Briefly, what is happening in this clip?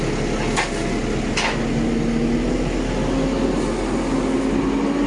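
Tractor engine running under loader work, its speed rising and falling as it moves and lifts round bales.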